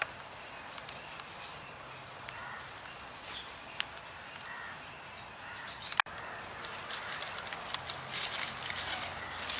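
Outdoor rural ambience with faint, scattered bird calls. About two-thirds of the way through, the sound cuts abruptly, and dense, irregular rustling and crackling follows.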